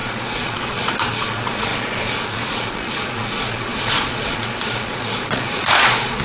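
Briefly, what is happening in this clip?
Plastic snap clips of a 7-inch tablet's back case clicking loose as the case is pried open with a small flathead screwdriver: about a dozen sharp clicks spread out.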